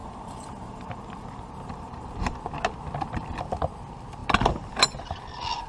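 Keys jangling, then a motorhome entry door's lock and paddle latch clicking as the door is unlocked and pulled open: a scattered run of small clicks and rattles, the sharpest about two-thirds of the way in.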